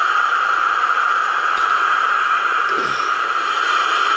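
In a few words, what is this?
noise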